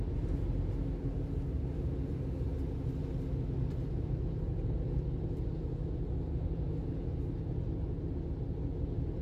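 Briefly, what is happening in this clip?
Steady low rumble of a vehicle travelling along a road: engine, tyre and wind noise with no let-up.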